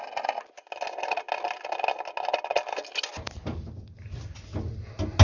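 A screwdriver turning the worm screw of a hose clamp, a fast scratchy clicking, for about four seconds. Then a low rumble with a few knocks, the loudest near the end.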